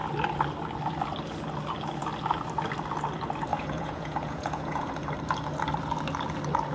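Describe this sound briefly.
Two Keurig single-serve coffee makers brewing at once: a steady low machine hum under brewed coffee streaming and spattering into glass mugs.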